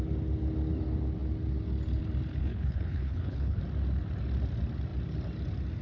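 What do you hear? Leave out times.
Distant small propeller planes' engines running: a low steady rumble.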